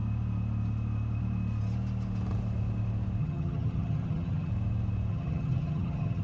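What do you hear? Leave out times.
Side-by-side UTV engine running at a fairly steady speed.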